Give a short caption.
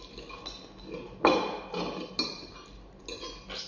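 Scattered clinks and clicks of eating at a table: a spoon against a plate and clam shells being handled and pried open by hand.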